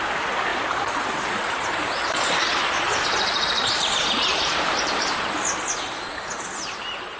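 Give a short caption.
Recorded nature-sound loops from a relaxation app.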